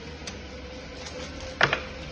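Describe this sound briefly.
Cardboard firework tubes being handled and set on a workbench: soft rustling and light taps.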